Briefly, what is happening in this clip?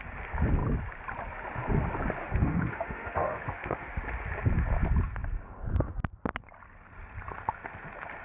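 Water sloshing and gurgling around a submerged camera housing, muffled.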